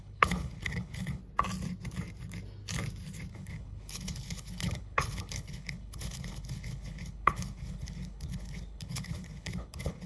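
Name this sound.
mortar and pestle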